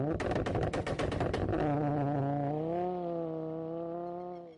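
A car engine revs up with a rising note, breaks into a rapid rattle of exhaust pops and bangs for about a second, then holds a steady high note that fades out near the end.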